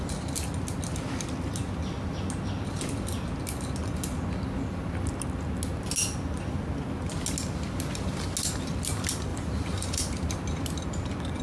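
Irregular sharp metallic clicks and ticks of climbing gear, rope and carabiners being handled, over a steady low background hum. The loudest click comes about five and a half seconds in, and a cluster follows a couple of seconds later.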